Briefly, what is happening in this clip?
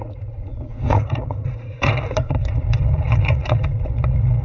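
Bicycle riding noise picked up through a handlebar-mounted action camera.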